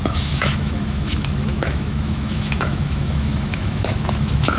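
Pickleball rally: paddles striking the hollow plastic ball, a sharp pock about once a second, the loudest about four seconds in, over a steady low hum.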